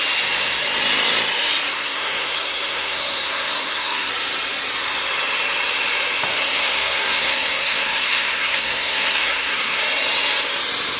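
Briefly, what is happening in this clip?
Electric mixer running steadily, a continuous motor whir while beating cake batter.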